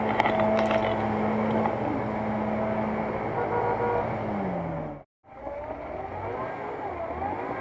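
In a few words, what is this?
car engine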